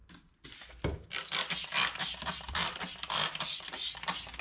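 Trigger spray bottle squirting cleaner onto a dirty motorcycle axle: a rapid run of short spray hisses, about four a second, starting about a second in.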